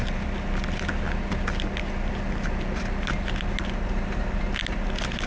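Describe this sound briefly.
Mercedes-Benz Citaro C2 city bus standing still with its engine idling, a steady low hum.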